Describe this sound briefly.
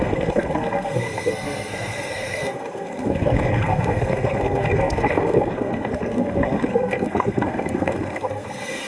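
Scuba diver breathing through a regulator underwater.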